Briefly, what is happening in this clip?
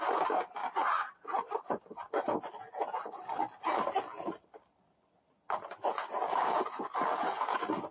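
Latex modeling balloons squeaking and rubbing against each other as they are twisted and woven together by hand.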